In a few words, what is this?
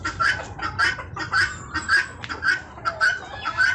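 guinea fowl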